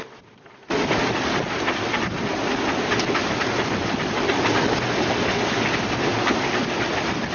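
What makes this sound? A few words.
wind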